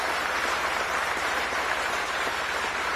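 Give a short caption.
Audience applauding.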